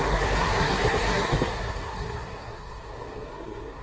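Passenger train coaches running past at speed, the wheels and bogies rumbling loudly, then the noise drops away about two seconds in as the last coach passes and recedes. A steady two-note tone sounds for about a second near the end.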